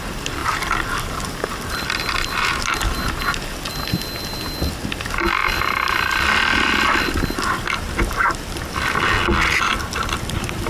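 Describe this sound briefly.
Underwater ambience heard through a speargun-mounted camera: faint crackling with scattered clicks and knocks.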